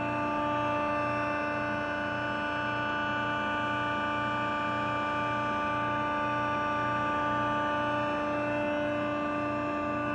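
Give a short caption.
Large industrial hydraulic machine running, its electric motor and pump giving a steady hum with a slow, regular low pulsing underneath.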